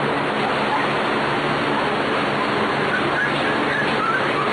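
Steady background hiss, with a run of short, faint high squeaks from three-week-old Pembroke Welsh corgi puppies in the second half.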